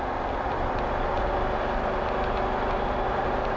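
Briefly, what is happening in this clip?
Honda Africa Twin motorcycle engine and road noise while riding.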